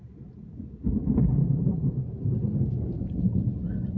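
Thunder: a sudden low rumble breaks in about half a second in, is loudest just after, and keeps rumbling heavily.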